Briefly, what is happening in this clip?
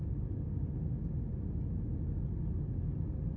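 Steady low rumble of an Airbus A321-200 airliner heard from inside the passenger cabin: engine and airflow noise with a faint steady hum over it.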